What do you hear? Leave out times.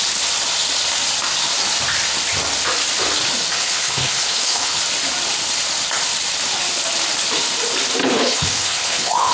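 Food frying in oil in a pan on a gas stove: a steady sizzle throughout.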